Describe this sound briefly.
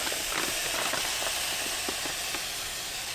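Malt pouring from a paper bag into a cooler mash tun of hot strike water during dough-in, a steady hiss.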